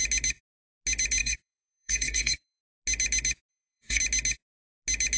Sound effects > Objects / House appliances
BEEPTimer-Samsung Galaxy Smartphone, CU Alarm Clock Nicholas Judy TDC
A timer or alarm clock beeping.
alarm, beeping, clock, Phone-recording, timer, times-up, wake-up